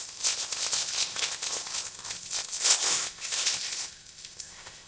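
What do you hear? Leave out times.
Clear plastic packaging sleeve crinkling as a rolled diamond painting canvas is pulled out of it and unrolled, with rustling of the canvas.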